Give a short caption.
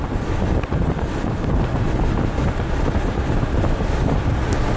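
Steady road and wind noise from inside a moving vehicle, with wind buffeting the microphone.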